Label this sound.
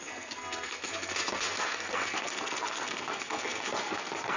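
paintball marker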